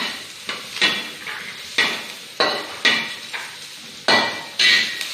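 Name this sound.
wok spatula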